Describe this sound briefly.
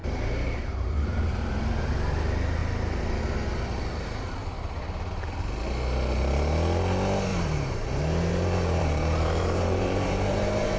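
Honda Dominator 250 motorcycle's single-cylinder engine under way, with steady wind rush over the bike.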